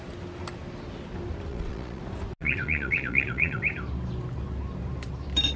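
A small songbird gives a quick run of six falling chirps, then a single short call about a second and a half later, over a steady low hiss.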